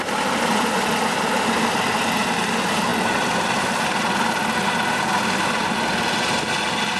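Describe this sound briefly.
Medical helicopter lifting off and climbing away: its turbine engine and rotor run loudly and steadily, with a steady turbine whine over the rotor noise.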